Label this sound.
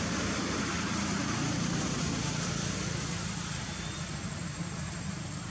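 background noise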